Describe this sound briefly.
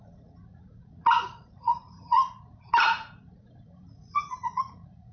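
Dog whimpering and whining.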